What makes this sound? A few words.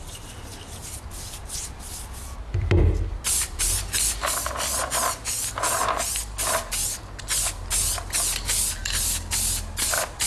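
sanding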